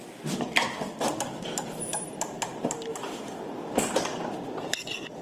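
A run of irregular light clicks and clattering knocks over a steady low background rumble, stopping about a second before the end.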